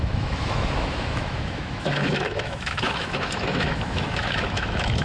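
Wind and surf, then about two seconds in a thud followed by a run of quick, irregular knocks and slaps: a freshly caught fish flopping against the inside of a plastic cooler.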